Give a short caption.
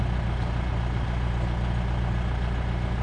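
Safari jeep's engine idling, a steady low rumble.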